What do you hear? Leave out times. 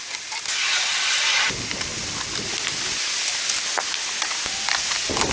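Hand work with thin hazel branches and sticks, cut together in short segments: twigs rustling and scraping as they are woven.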